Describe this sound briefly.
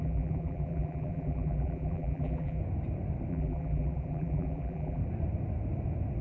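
Steady roar of a Boeing 747-400's jet engines and rushing air, heard inside the cabin during the climb after takeoff.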